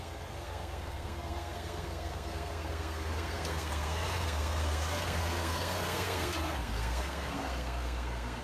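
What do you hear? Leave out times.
Mitsubishi Fuso 220PS dump truck's diesel engine running loud and low as the truck pulls past at close range.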